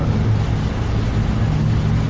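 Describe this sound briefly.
Wooden pencil scratching faintly on paper while sketching, over a low background hum.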